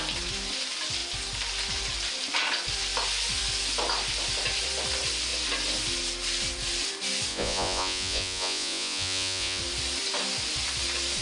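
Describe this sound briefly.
Diced vegetables and ham sizzling in a hot iron wok, with a steady frying hiss.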